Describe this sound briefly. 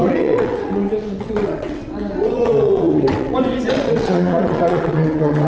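Table tennis balls being rallied, many light clicks of ball on bat and table scattered irregularly, under steady chatter of several people's voices.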